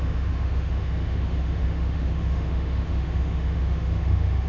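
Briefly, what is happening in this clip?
Inside the cabin of a highway bus on the move: a steady low engine and road rumble with tyre hiss.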